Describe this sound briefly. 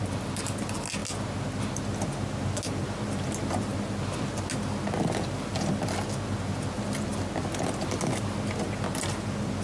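Clear PVA slime studded with small beads being pressed and kneaded by hand, giving irregular sticky clicks and pops.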